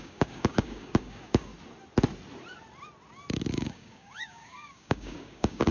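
Consumer fireworks going off: sharp bangs at irregular intervals, a dense crackling burst about three and a half seconds in, and a quick run of bangs near the end, with short rising-and-falling whistles among them.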